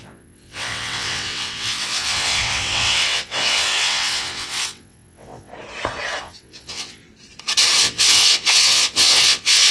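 Sandpaper rubbed by hand over the wood of a wooden salad bowl, sanding off the old varnish: one long continuous scratching stretch of about four seconds, then after a quieter lull a run of quick back-and-forth strokes, about four a second, near the end.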